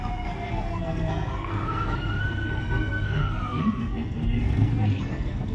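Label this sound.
siren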